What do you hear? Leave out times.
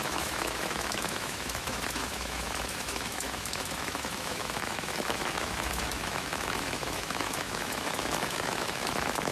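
Steady rain falling on puddles, wet grass and leaves, a dense patter of drops.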